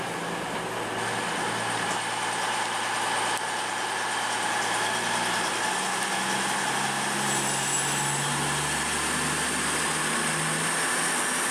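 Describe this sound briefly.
CrossCountry Voyager diesel-electric multiple unit running into the platform close by: its underfloor diesel engines and wheels on the rails make a steady, loud noise.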